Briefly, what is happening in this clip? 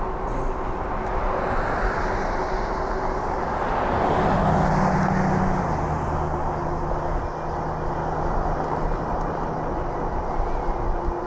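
Wind buffeting the microphone, with road noise, while riding an e-bike along a road.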